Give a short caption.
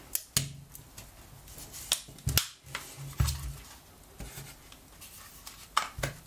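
Screwdriver prying at the seam of a plastic laptop battery pack case: scattered sharp plastic clicks and snaps at irregular intervals, some with dull knocks as the pack is handled, as the case starts to come apart.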